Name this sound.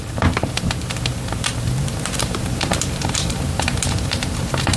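clicks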